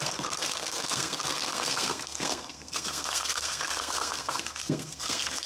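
A plastic bag, then brown paper wrapping, crinkling and rustling as a new valve is unwrapped by hand.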